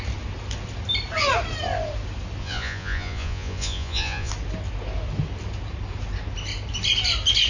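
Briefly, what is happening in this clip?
Rainbow lorikeets and corellas at a feeding table calling: short, sharp screeches scattered throughout.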